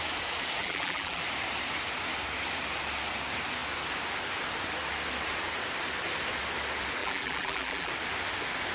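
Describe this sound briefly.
Small waterfall spilling over rocks into a garden pond: a steady, even rush of falling water, bright and hissy.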